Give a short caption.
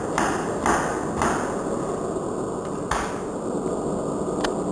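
A series of about seven sharp clicks at uneven intervals over a steady low background noise.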